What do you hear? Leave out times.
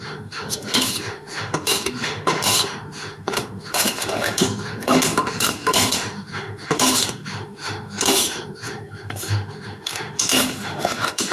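Steel spoon clinking and scraping against a stainless steel saucepan as fried chiroti are turned in sugar syrup and lifted out.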